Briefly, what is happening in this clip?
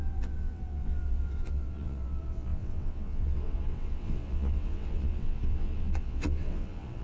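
A car creeping forward into a car wash tunnel, heard from inside the cabin.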